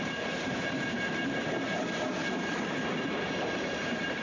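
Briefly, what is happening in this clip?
Coal train's hopper cars rolling past close by: a loud, steady rumble of wheels on the rails, with a steady high-pitched ringing tone over it.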